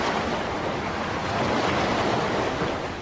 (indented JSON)
{
  "title": "六塊厝漁港, New Taipei City, Taiwan - Waves lapping the pier",
  "date": "2016-04-16 07:35:00",
  "description": "the waves, Small fishing pier, Waves lapping the pier\nZoom H2n MS+XY",
  "latitude": "25.24",
  "longitude": "121.45",
  "altitude": "3",
  "timezone": "Asia/Taipei"
}